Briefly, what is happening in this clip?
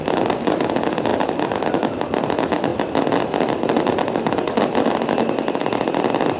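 A beehive rocket battery (fengpao) firing: a dense, unbroken rattle of small rockets and bangs going off in rapid succession.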